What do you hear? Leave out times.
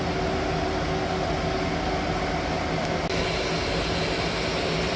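Industrial machinery running steadily with a strong high hiss.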